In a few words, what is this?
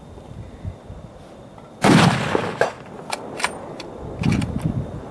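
rifle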